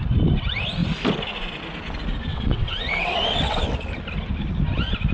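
Arrma Granite 4x4 Mega RC truck's electric motor whining up and down in pitch as the throttle is worked, with the longest rise about two and a half to three and a half seconds in, over a low rumble. A brief sharp knock about a second in.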